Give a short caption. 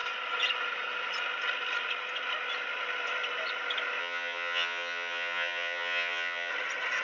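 Crawler bulldozer working: a steady engine drone with scattered sharp metallic clicks and clanks, a few louder ones standing out.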